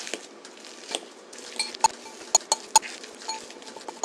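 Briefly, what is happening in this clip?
Metal fork mashing soft cooked sweet potato in a glass mixing bowl.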